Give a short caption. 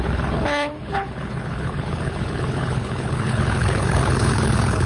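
A Class 37 diesel locomotive's English Electric V12 engine running under power, getting steadily louder as the train approaches and comes up to pass beneath.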